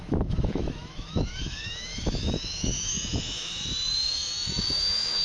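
Align T-Rex 450 Pro V2 electric RC helicopter spooling up: the motor and rotor whine rises steadily from about a second in and levels off near the end, over low buffeting thumps in the first few seconds. The main blades run out of track after a ground strike bent the links.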